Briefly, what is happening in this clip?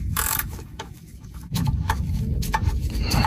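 13 mm ratcheting wrench clicking on an oil drain plug as the plug is loosened.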